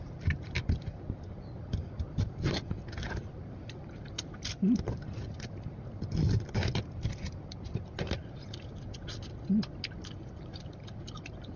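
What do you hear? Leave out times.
Knife cutting through a pineapple's hard rind on a cutting board: short stretches of sawing and scraping with scattered sharp knocks of the blade and fruit against the board.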